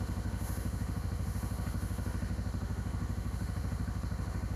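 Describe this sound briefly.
A side-by-side utility vehicle's engine idling steadily, with an even low throb.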